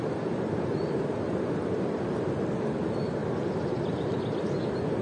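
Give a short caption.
Steady outdoor ambience: an even rushing noise at a constant level.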